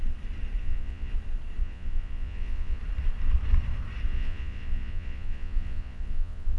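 Wind buffeting the camera's microphone while riding along a road, a heavy, uneven low rumble. An oncoming car passes about three and a half seconds in.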